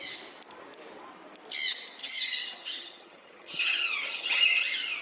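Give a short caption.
Birds squawking in a series of short, high calls.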